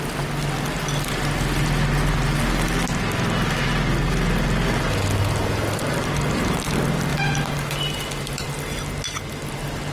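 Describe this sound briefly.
Fried garlic cloves tipped from a glass bowl into boiling tamarind curry in a kadai and stirred in with a spatula.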